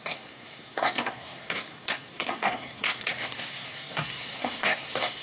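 A metal spoon scraping and clinking against a metal kadai as chopped onions are stirred and fried in oil, with a faint sizzle underneath. The strokes come irregularly, two or three a second, with the sharpest clinks at the very start and about four and a half seconds in.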